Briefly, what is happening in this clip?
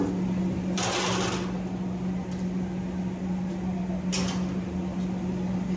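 Fried potato cubes slide from a steel hotel pan into a large steel stockpot of curry sauce and are stirred in with a long steel ladle, giving occasional scrapes and clanks of metal on metal.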